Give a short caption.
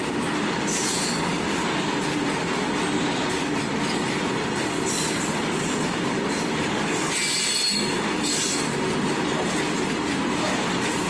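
Goods train's loaded open wagons rolling past at close range: a steady rumble and rattle of wheels on rail, with a few brief high squeals scattered through.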